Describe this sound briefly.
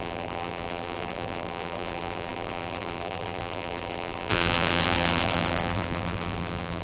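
Steady rushing of burning natural gas jetting from a ruptured pipe, mixed with fire-truck motors running.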